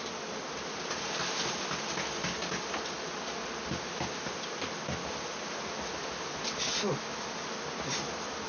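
Honeybees buzzing steadily around an open hive, a continuous hum. Over it come scattered sharp knocks and clicks of the hive's wooden frames and boxes being handled, the loudest a little past halfway.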